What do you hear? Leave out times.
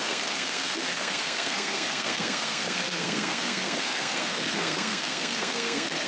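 Fountain jet spraying and its water falling back onto a shallow wading pool: a steady, rain-like hiss of falling water.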